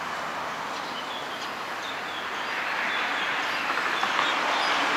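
City street traffic noise, a steady rush of passing vehicles that grows louder about halfway through as a vehicle approaches. A few faint bird chirps sound over it.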